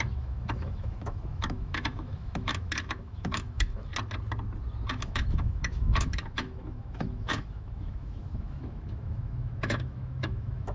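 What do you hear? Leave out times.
A wrench working a bolt under a truck's hood: many short metallic clicks and clinks at an uneven pace, over a steady low hum.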